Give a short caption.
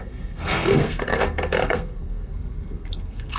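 Liquid being poured in two short stretches, with a few sharp clinks and scrapes of kitchenware.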